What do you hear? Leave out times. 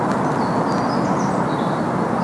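Steady outdoor background noise.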